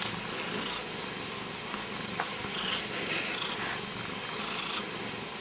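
Korat cat purring faintly while being rubbed under the chin, with a few soft rustles of fingers on fur.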